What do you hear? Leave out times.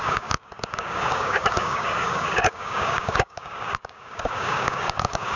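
Rain and rushing floodwater, a steady noisy hiss full of crackles and sharp clicks, which cuts out for an instant again and again.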